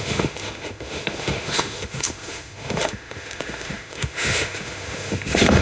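Scattered knocks, thumps and rustling as things are picked up and carried by hand, mixed with handling noise on the phone's microphone; the loudest knocks come about five and a half seconds in.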